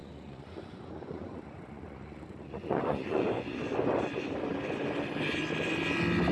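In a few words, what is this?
race car engine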